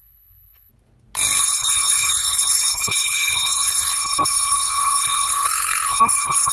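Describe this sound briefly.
Mechanical wind-up alarm bell of a Europa folding travel alarm clock ringing.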